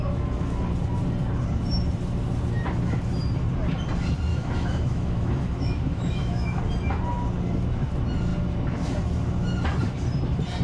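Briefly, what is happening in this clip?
Taiwan Railway EMU500 electric multiple unit running at speed, heard from inside the passenger car: a steady low rumble of wheels on track and running gear, with occasional brief high-pitched squeaks and ticks on top.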